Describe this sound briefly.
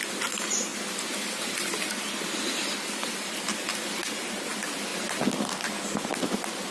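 Eggshells being cracked with a knife blade and broken open over a bamboo tube: scattered sharp taps and clicks, a few coming in quick clusters.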